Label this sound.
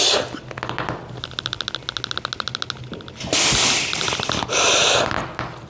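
breathing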